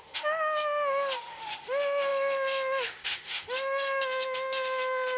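A high human voice making long wordless "oooo" wails, four in a row of about a second each, the last held longest, as if mock-frightened. Short scratchy rubbing clicks fill the gaps between the wails.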